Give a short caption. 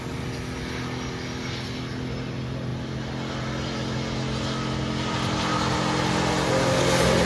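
Airbus A330-343's Rolls-Royce Trent 700 jet engines on landing.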